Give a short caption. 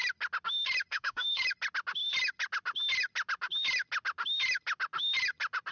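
Grey francolin calling.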